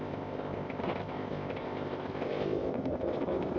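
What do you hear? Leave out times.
Steady rushing wind noise on a helmet camera's microphone while skiing downhill.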